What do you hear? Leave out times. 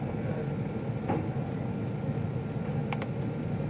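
Steady low room hum with three faint, separate clicks spread through it.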